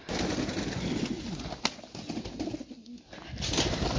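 Domestic fancy pigeons cooing: low, repeated coos that bend up and down in pitch. A single sharp click comes about two seconds in.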